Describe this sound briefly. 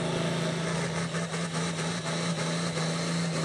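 Diesel pro stock pulling tractor at full throttle, pulling the weight-transfer sled.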